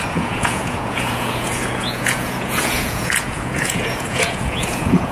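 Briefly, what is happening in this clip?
Footsteps walking at an even pace on a paved path, over a steady low hum.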